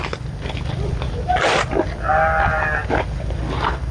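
Handling noise as leafy mustard greens in a woven sack are carried and set down, with a sharp rustle just before halfway. A short bleat from livestock comes about two-thirds of the way through.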